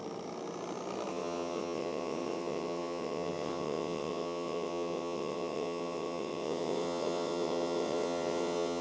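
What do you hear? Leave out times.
Corded Worx electric leaf blower (120 V, 12 A) spinning up at its low speed with a rising whine.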